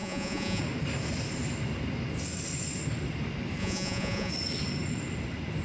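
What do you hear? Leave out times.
KAI Taksaka new-generation passenger train rolling through a station, with wheels squealing and rattling on the rails.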